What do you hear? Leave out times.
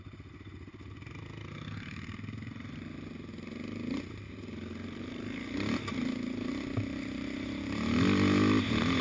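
Yamaha Raptor 700 quad's single-cylinder four-stroke engine running under way.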